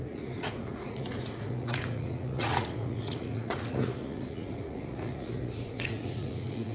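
Close-up wet eating sounds of a person eating sardines and rice by hand: a few scattered smacks and squishes of chewing, with a low steady hum underneath.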